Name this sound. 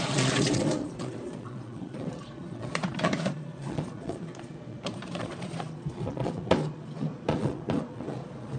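water tap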